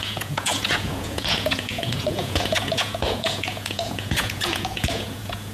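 Irregular sharp taps and clicks, a few a second, with faint brief sounds between them.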